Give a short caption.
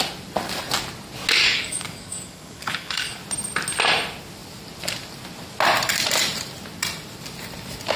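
Screws and driver bits clicking and clinking as they are handled.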